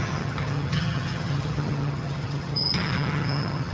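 Basketball dribbled on a hardwood gym floor: a few sharp bounces about a second apart, echoing in the large hall, with a brief high-pitched sneaker squeak near the third bounce.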